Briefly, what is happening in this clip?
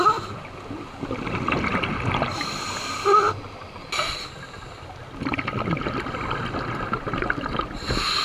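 Scuba diver breathing through a regulator underwater.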